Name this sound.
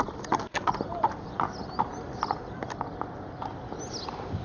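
horse hooves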